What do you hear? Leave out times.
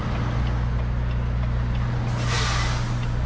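Semi truck's diesel engine running at low speed, a steady low drone heard from inside the cab.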